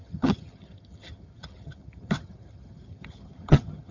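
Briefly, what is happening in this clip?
A long-handled shovel driven into grassy soil and roots.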